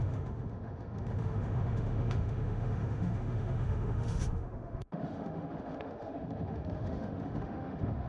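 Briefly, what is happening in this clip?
Small boat's outboard motor running steadily at low speed while the boat moves along.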